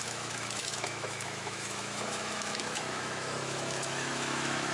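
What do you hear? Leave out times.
Polaris side-by-side running steadily as it drives a rough woods trail, its engine hum under scattered sharp cracks and clicks.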